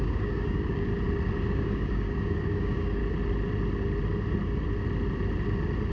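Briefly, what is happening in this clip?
Motorcycle engines idling steadily close by, a low rumble with a constant pitch.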